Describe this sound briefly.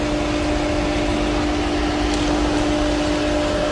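Pool pump running with water flowing through the plumbing.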